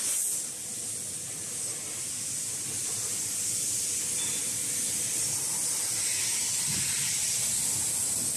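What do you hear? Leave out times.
CNC laser cutter cutting sheet metal: a steady high hiss from the cutting head's assist-gas jet, with several brief, sharp louder bursts at irregular intervals.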